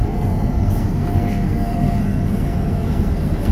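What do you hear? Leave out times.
Light-rail tram running, heard from inside the passenger car: a steady low rumble of wheels on the track with scattered clicks and rattles.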